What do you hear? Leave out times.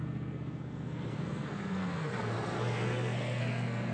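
A line of 4x4 off-road vehicles driving past one after another, each engine's pitch dropping as it goes by, several times over.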